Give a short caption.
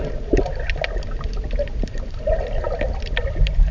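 Water sloshing and washing over a shallow coral tide pool, heard underwater, with many scattered sharp clicks throughout.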